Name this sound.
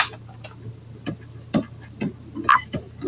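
stylus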